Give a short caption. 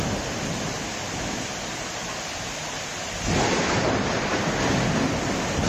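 Heavy downpour of rain with gusting wind, a dense steady rush with a deep rumbling low end.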